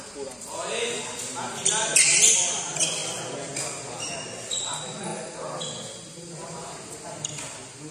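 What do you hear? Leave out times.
Badminton rallies: rackets striking the shuttlecock with sharp hits, echoing in a large hall, over people talking in the background.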